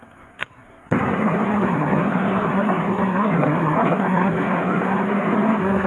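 A small boat's motor running steadily while the boat travels, a constant hum over the rush of water along the hull. It begins abruptly about a second in, after a brief quiet moment with a single click.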